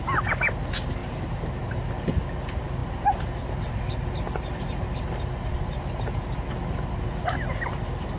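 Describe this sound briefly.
Domestic white turkeys giving a few soft, short chirping calls.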